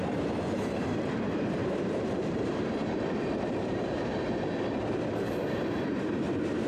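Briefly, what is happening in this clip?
Covered hoppers and gondolas of a mixed freight train rolling past close by, their steel wheels running loudly and steadily on the rails.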